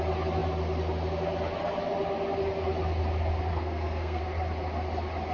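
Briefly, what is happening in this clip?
Compact hydraulic excavator's engine running steadily while it digs, a continuous low hum with a steady higher tone over it.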